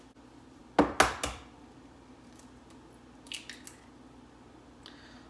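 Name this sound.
egg cracking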